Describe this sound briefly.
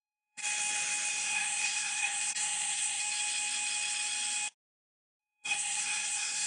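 Dremel rotary tool running at high speed with a steady high-pitched whine while its bit engraves a design into a small disc.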